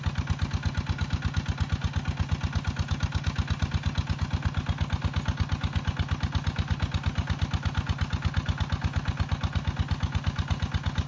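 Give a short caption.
Small water-pump engine running steadily with an even, rapid chug.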